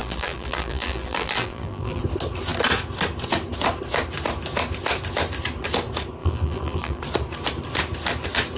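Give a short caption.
A deck of cards shuffled by hand, overhand.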